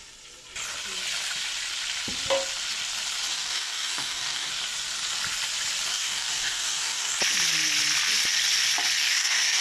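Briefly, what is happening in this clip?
Halved eggplants frying in hot oil in a pan.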